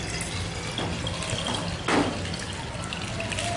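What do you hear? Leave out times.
Iced tea being poured from a plastic bag into a glass jar, trickling and dripping as the bag is squeezed empty.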